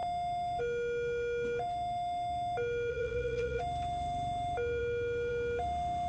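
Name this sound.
level crossing alarm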